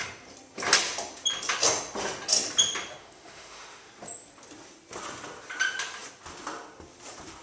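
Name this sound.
clamp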